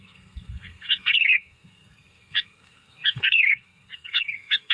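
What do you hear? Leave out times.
Sooty-headed bulbul calling.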